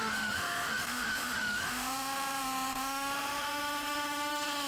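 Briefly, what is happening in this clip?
Fully modified OBR 30.5cc two-stroke engine of a 5th-scale HPI Baja RC buggy running hard at speed, its pitch dropping briefly several times as the throttle is lifted for corners and climbing back up on each straight.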